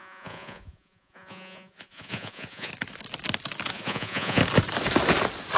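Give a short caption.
A tree being pushed over by an elephant.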